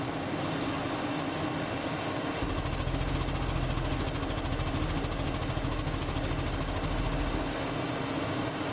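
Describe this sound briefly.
Steady cockpit noise of a jet aircraft in flight: engine and air rush with a constant hum.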